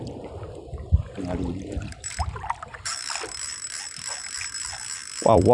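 Spinning reel's drag giving line, a fast steady high buzz of clicks that starts suddenly about halfway through as a hooked fish pulls against it.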